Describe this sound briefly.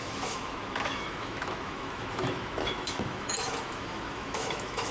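Metal parts clinking and knocking lightly, a dozen or so scattered clinks, over the steady hum of factory machinery.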